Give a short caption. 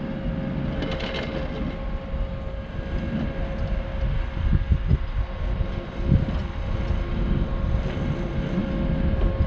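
ASV RT40 compact track loader running while it pulls a Harley rake through loose soil: a steady engine drone with a constant whine over it and a few brief knocks.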